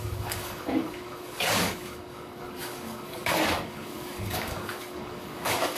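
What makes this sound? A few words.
shovel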